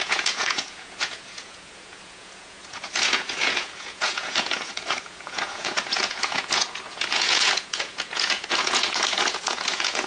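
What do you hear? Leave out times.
Plastic MRE packaging, the ration pouch and flameless ration heater bag, crinkling and rustling in irregular bursts as it is handled.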